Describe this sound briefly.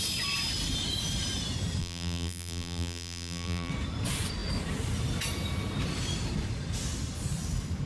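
Amtrak Superliner passenger cars rolling past.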